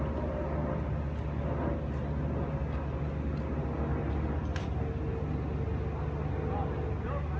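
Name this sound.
golf swing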